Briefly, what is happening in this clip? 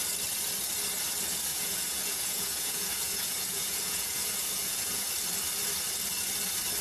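Long Year razor wire making machine running, its rollers feeding barbed razor tape into the coiling head that winds it into a concertina coil: a loud, steady, dense mechanical running noise with a few steady tones in it.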